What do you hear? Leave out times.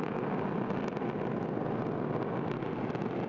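Tupolev Tu-160's four NK-32 afterburning turbofans at full power on a take-off run.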